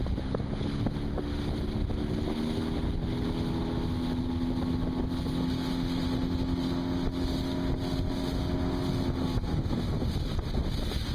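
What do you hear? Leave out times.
A motorboat's outboard engine running steadily.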